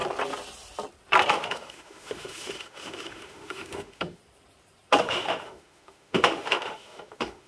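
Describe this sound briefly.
Dry palm-leaf thatch and bamboo poles crackling, rustling and clattering in irregular bursts as they are pulled apart and dragged.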